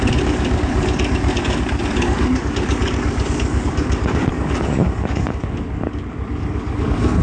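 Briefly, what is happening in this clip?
Tractor engine running steadily and driving a PTO-powered chain round baler, with an even low pulsing throughout.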